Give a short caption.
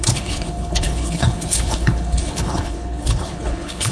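Stone pestle pounding and grinding green vegetables in a heavy stone mortar: irregular knocks and wet crushing, with a few short ringing clinks.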